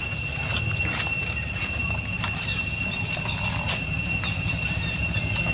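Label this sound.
insect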